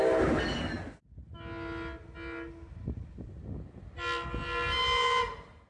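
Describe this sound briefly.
SEPTA Regional Rail commuter trains sounding their multi-note chime horns in long and short blasts, a horn show. Between the blasts come the rumble and rush of trains passing close by. Several clips are cut together, so the sound breaks off abruptly a few times.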